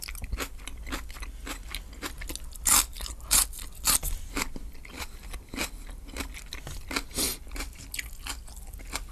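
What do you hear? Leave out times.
Close-miked chewing of crunchy raw celery: a steady run of wet crunches and mouth sounds, with a few louder crunches.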